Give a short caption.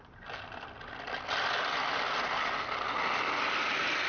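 Light plastic clicks and rattles from toy train cars and couplings on plastic track.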